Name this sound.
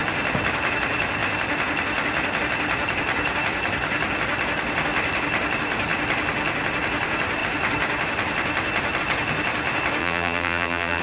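folding machine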